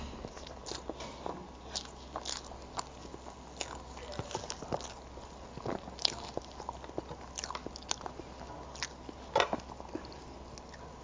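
Close-miked mouth sounds of a person chewing soft matcha crepe cake: many short, irregular clicks and smacks, the loudest about nine and a half seconds in.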